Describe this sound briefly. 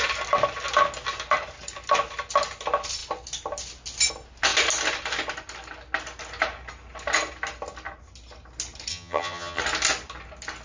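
Steel carabiners, rings and chain links clinking and jangling as a rope is rigged onto anchor hardware, in irregular clusters of sharp metal clicks with short quieter spells between.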